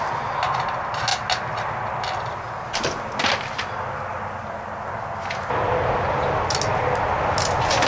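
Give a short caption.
A ratchet wrench clicking in quick, even strokes at the centre hub of a chicken plucker's plate, after a few sharp metal knocks.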